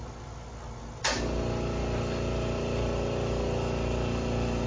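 Air compressor switching on about a second in with a sudden start, then running with a steady motor hum.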